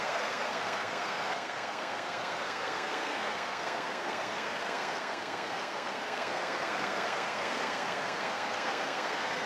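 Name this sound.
flowing water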